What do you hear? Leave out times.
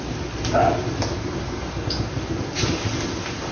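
Pakoras frying in hot oil in a steel wok: a steady sizzle with scattered sharp pops and clicks.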